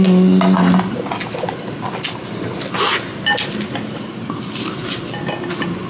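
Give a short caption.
Wooden chopsticks tapping and scraping while rice is scooped from a bowl.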